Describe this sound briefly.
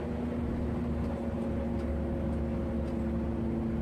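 Coach bus cruising at highway speed, heard from inside the passenger cabin: a steady engine drone over a low road rumble.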